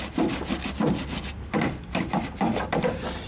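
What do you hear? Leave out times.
Stiff-bristled hand brush scrubbing caked dirt and debris off the plastic top of a fuel pump module: quick, irregular back-and-forth scrubbing strokes in short bursts.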